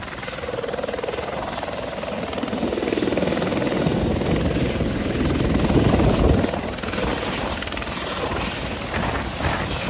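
Airbus H130 helicopter descending and landing on a helipad: steady rotor and turbine noise that grows louder as it comes down, peaks about six seconds in, then eases a little as it settles onto the pad.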